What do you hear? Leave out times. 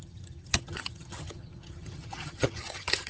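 Hand weeding: leaves rustling and a small hand weeding tool digging and scraping through soil.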